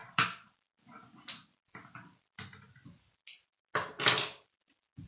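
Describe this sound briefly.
Plastic K'nex rods and connectors clicking and clattering as they are handled and snapped together, in a series of short irregular rattles with a few sharper clicks.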